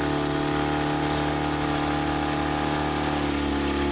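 Small tiller-steered outboard motor on an aluminium tinny running steadily at cruising speed, heard from close behind at the stern, holding a constant pitch.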